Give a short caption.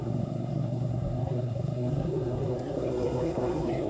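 Outdoor ambience.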